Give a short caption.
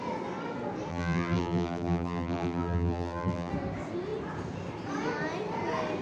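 Several children's voices talking over one another in a busy room.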